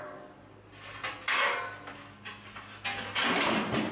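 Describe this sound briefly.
Strips of sheet-metal trim clattering and scraping as they are picked up and held against a metal-sided wall.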